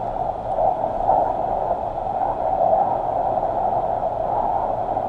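Steady rushing wind and road noise on a moving motorbike, with no clear engine note.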